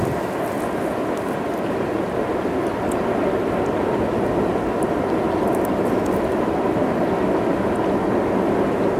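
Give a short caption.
Long freight train of covered hopper cars rolling across a trestle bridge: a steady rumble of steel wheels on rail, with a few light clicks.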